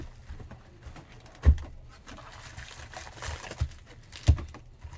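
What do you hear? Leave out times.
Boxes of trading cards being handled and set down on a table.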